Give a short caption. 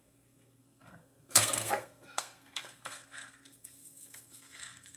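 Scattered knocks and clicks of a clear plastic food container and an egg being handled on a kitchen counter as the egg is cracked open into the container.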